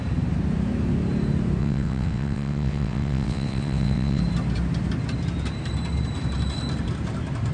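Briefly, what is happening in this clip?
Steady rumble of road traffic passing close by, swelling and easing as vehicles go past.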